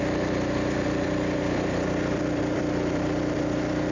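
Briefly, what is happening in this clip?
Ariens AX 306cc single-cylinder snowblower engine running steadily.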